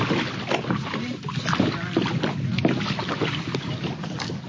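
Kayak paddling: irregular splashes and knocks of the paddles working the water.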